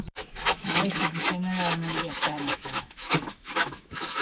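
Rapid, repeated scraping or rasping strokes, several a second, starting abruptly about a third of a second in.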